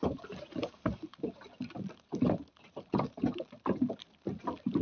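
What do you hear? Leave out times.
Water slapping and lapping against the hull of a small boat.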